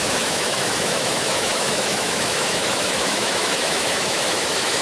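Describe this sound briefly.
Steady rushing of a waterfall, white water pouring down over rock.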